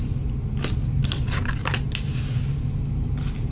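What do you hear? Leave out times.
A tarot deck being shuffled by hand and cards dealt onto a table: a run of sharp card snaps and papery rustles, with a steady low hum underneath.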